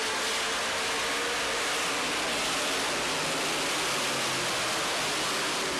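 A pack of stock race trucks running at speed around an oval track, many engines at once, giving a loud, steady blend of engine noise.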